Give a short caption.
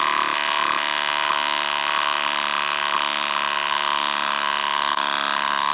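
Milwaukee M18 Fuel impact driver hammering at full speed under heavy load, driving a 1/2-inch by 10-inch lag bolt into treated timber.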